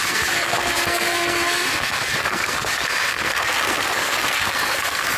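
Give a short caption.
Express train running at speed, heard at an open coach door: a steady rush of wind and wheels on rail, with some clatter over rail joints.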